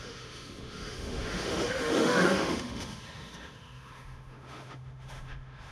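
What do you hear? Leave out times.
Traxxas Maxx V2 RC monster truck with a Castle 1520 1650kv brushless motor on 6S running through grass.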